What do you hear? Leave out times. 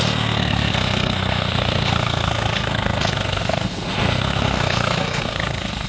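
An engine running steadily with a low hum and a rough hiss, briefly dipping a few times.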